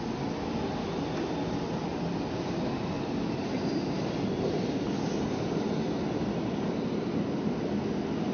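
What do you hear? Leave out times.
R46 subway train running along the station platform: a steady rumble of wheels on the rails.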